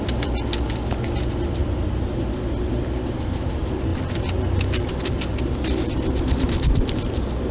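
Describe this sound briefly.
A young hedgehog foraging close to the camera: rustling and crackling in dry leaves and straw.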